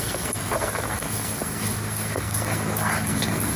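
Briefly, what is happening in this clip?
Small dogs making faint, brief whimpering sounds while being petted, over a steady low hum.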